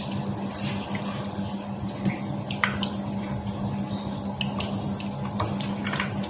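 A plastic spoon stirring a steaming tomato-based stew in an electric pressure cooker's inner pot: liquid sloshing and bubbling, with scattered light clicks of the spoon against the pot over a steady low hum.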